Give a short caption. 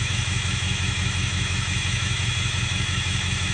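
Ford 6.0 Power Stroke V8 turbo-diesel of a 2007 F-350 idling steadily, with a steady high whistle from its turbocharger over the low engine pulse.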